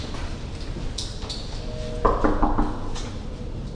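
Several quick knocks on a room door about two seconds in, over a low steady rumble.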